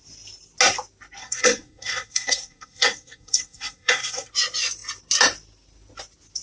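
A metal ladle clicking against a glass baking dish while béchamel sauce is ladled in and spread: a handful of sharp clinks, with softer taps and scrapes between them.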